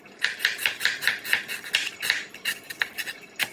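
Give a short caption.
Kitchen knife slicing an onion on a plastic cutting board.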